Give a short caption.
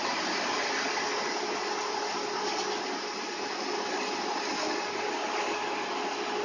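Wood shredder with spiked, toothed rollers crushing logs into chips.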